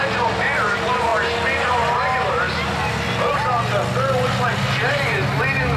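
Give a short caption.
Several racing cars' engines revving and droning together, pitches rising and falling, as the cars slide around the track on steel-plate 'skis' welded to rims in place of their rear tyres. Crowd voices mix in.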